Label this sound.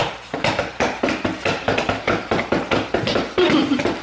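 tapping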